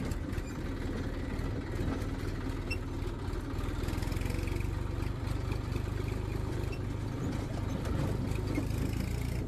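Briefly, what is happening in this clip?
A red farm tractor's diesel engine running under way, heard from the driver's seat, with a steady low drone and rattling over the rough track.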